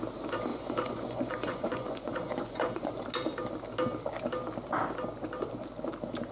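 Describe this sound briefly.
Egg yolk frying in hot olive oil and melted beeswax in an enamel pot, a steady fine crackling sizzle as the mixture foams, with a metal spoon stirring and now and then clicking against the pot.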